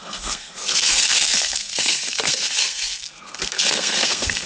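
Dry dead sticks snapping and clattering and dry leaf litter crunching as kindling for a fire is gathered by hand. A louder rustling burst comes about a second in, followed by several sharp snaps.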